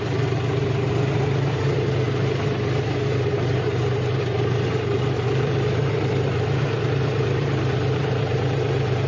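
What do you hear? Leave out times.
John Deere 5405 tractor's three-cylinder diesel engine running steadily as the tractor drives over paddy stubble.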